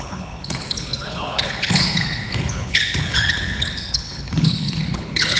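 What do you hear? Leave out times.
Basketball bouncing on a hardwood gym floor as it is dribbled up the court, with repeated short thuds in a large hall, mixed with players' voices calling out.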